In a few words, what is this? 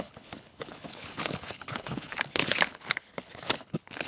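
packaging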